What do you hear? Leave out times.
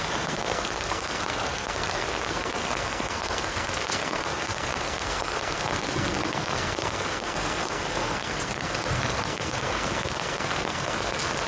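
Steady rain falling: an even hiss dotted with many sharp ticks of individual drops.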